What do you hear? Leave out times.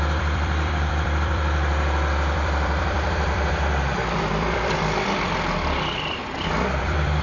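Diesel engine of a loader running steadily.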